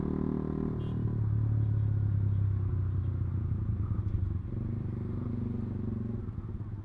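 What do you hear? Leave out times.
Honda CB150R's single-cylinder engine running while riding.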